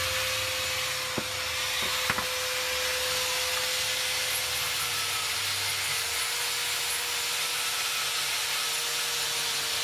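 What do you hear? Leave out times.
Electric angle grinder with a sanding disc running steadily, sanding a wooden knife handle: a constant motor whine over a loud rasping hiss, the pitch sagging a little now and then as the disc is pressed into the wood.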